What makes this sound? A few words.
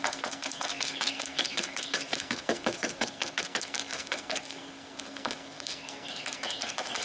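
brush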